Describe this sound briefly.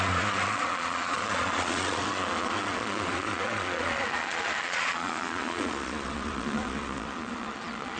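A bunch of road-racing bicycles passing close by in several swells, a rushing of tyres and air that rises and fades, with voices in the background.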